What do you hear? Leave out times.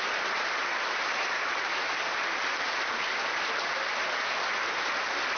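A large audience applauding steadily, a dense even clapping that keeps the same level throughout.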